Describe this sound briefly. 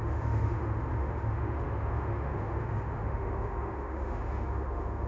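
Distant highway traffic heard through an open window.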